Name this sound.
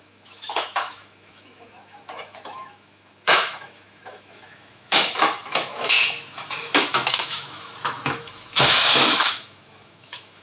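electric screwdriver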